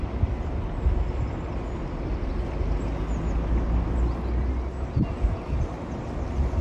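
Low steady rumble of rail-yard ambience with distant diesel locomotives standing, one sharp knock about five seconds in, and faint bird chirps.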